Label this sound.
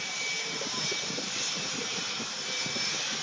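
jet engine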